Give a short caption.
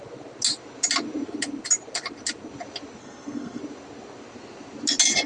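Scattered sharp clicks and light metallic taps of a tool snugging up the 1/4-20 bolts on a telescope's fork arms.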